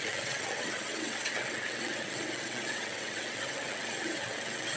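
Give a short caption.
Mushroom substrate bag-filling machine running steadily while bags are filled with sawdust substrate.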